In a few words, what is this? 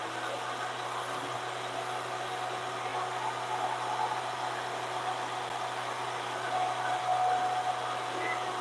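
thickness planer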